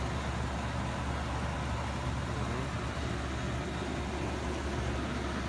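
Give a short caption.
Outdoor condenser unit of a 1992 Luxaire high-efficiency air conditioner running steadily: a constant low hum under the even rush of the condenser fan, on its first run of the season.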